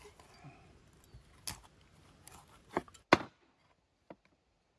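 Meat cleaver chopping raw rabbit into pieces on a wooden cutting board: a few sharp chops, the loudest two close together about three seconds in.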